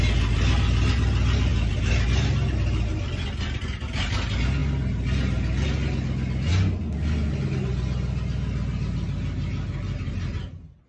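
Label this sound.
truck engine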